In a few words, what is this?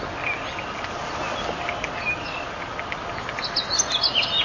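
bird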